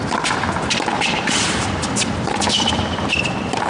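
Tennis ball being hit back and forth on a hard court: the serve, then racket strikes about a second or more apart, each a sharp pop, with the ball's bounces between them.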